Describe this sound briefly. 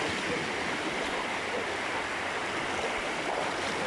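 Small waves lapping and washing over the sand in the shallows at the sea's edge, with a few brief splashes of bare feet wading through the water.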